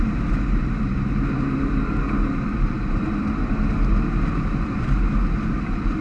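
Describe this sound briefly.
Mazda MX-5 race car's four-cylinder engine running on the throttle, heard from inside the cockpit at a fairly steady pitch, over a constant hiss of tyre spray from the wet track.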